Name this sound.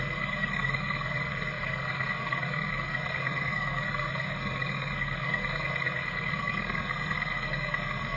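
vehicle engine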